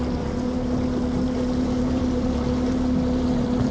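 Outboard motor of a Stabicraft 2050 Supercab aluminium boat running steadily at a slow cruising speed: a constant, even hum with no change in pitch.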